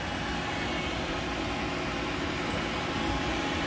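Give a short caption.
Steady whir of an open-case desktop PC running: its cooling fans, led by a copper CPU cooler's fan and two GeForce 8800 GTS graphics card coolers, with faint steady tones in the hum.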